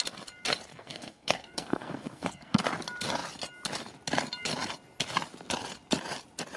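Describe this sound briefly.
A small metal shovel digging and scraping through loose broken shale and stones, a dense run of irregular clinks and rattles of rock fragments. Some strikes ring briefly with a metallic tone.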